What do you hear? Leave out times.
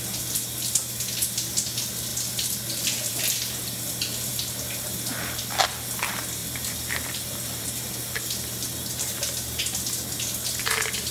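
Water running steadily from a bathroom tap, an even hiss, with scattered small knocks and clatters of items being handled on the counter and a low steady hum underneath.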